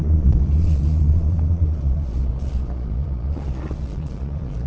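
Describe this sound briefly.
Car driving, with a steady low rumble of road and engine noise.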